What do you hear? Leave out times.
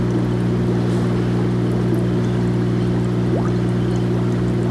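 Water pouring and splashing steadily into an aquarium tank from the filter return, over a steady low electrical hum.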